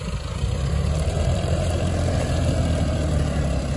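VST Zetor 5011 tractor's diesel engine running steadily under load while pulling a disc harrow through dry field soil in third gear, low range.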